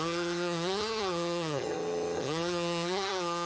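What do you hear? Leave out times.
Chainsaw idling steadily.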